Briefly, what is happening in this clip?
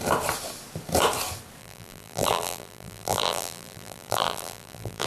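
Kitchen knife chopping firm peeled quince into small cubes on a wooden cutting board.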